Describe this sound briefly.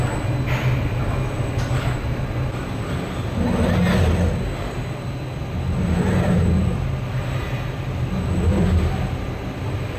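Car-factory line noise: a low rumble with repeated clunks and swells as a car body is carried along the assembly conveyor.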